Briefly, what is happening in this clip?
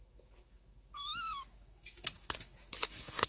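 Young kitten mewing.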